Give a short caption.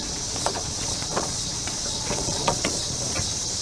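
Irregular sharp metal knocks and clanks as a hammer strikes a metal piece held in a bench vise.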